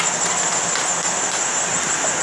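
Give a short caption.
Insects singing in a steady high-pitched hum.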